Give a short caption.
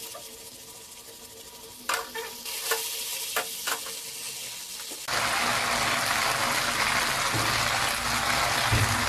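Chicken strips and sliced bell peppers sizzling in a non-stick wok.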